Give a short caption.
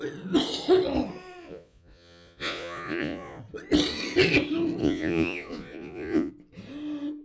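A man coughing and gasping in repeated fits, with drawn-out moans between them, in the distress of a heart attack.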